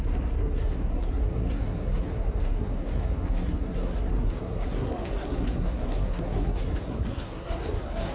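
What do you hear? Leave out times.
Steady low rumble of city street traffic mixed with wind buffeting the microphone.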